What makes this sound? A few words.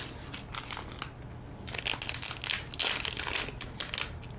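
snack wrapper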